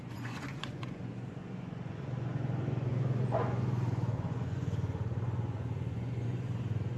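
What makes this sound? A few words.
vehicle engine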